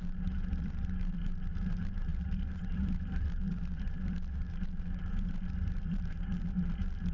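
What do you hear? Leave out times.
Bicycle riding at speed on an asphalt road: a steady rush of wind over the mounted camera's microphone with low tyre rumble, unbroken throughout.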